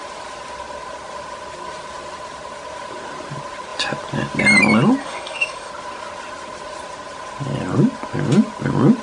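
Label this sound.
room tone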